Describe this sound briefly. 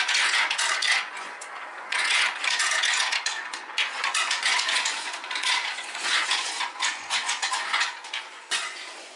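Several marbles rolling and clattering through a plastic marble-run track, a dense rattle of small clicks.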